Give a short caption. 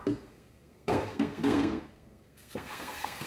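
Black plastic tub being lifted and set on a slatted wooden bench: a few hollow knocks and bumps.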